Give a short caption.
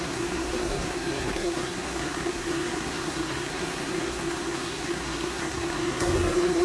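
Hydraulic drive of a FAMAR four-roll plate bending machine running under automatic CNC control, a steady hum. Four short clicks are spread through it as the rolls move from one program step to the next.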